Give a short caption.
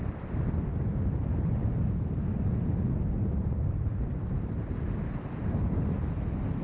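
Wind buffeting the microphone: a continuous low rumble with a rushing hiss above it, swelling and easing a little.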